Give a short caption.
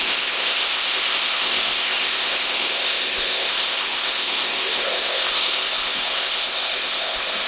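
Steady hiss of steam from the Dorking Greystone Lime Co. No. 3 "Captain Baxter", a small 0-4-0T steam tank locomotive, as it moves slowly and stands at the water column. The hiss holds even throughout, with no exhaust beats.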